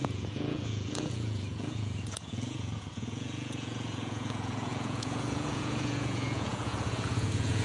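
A small engine or motor running steadily, growing louder toward the end, with a few sharp clicks over it.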